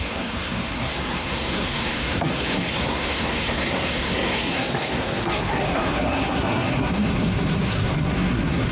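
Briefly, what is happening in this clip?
LNER B1 4-6-0 steam locomotive No. 61264 running in with its train: the rumble grows as the engine nears and the coaches roll past, wheels clicking over rail joints.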